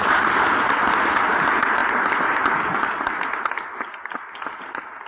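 A congregation applauding. The clapping breaks out suddenly, swells to full strength within about a second, then slowly dies down.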